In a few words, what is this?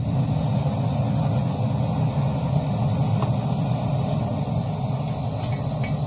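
water dispenser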